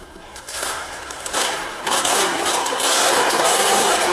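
Metal screed rule scraping across wet tile adhesive on a floor: a rough scraping noise that starts faint, grows over the first couple of seconds and turns steady and louder about three seconds in.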